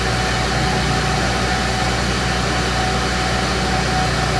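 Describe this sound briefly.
Thunder Laser Nova PLUS 35 CO2 laser cutter running while it cuts acrylic.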